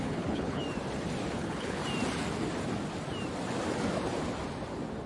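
Sea surf washing in a steady rush, with a few short, faint high chirps that glide downward.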